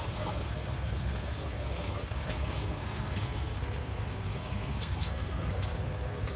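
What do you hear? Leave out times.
Steady, high-pitched drone of insects, unbroken throughout, over a low background rumble.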